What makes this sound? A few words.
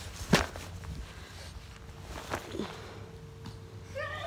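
football catch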